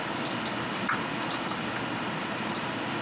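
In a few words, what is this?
computer mouse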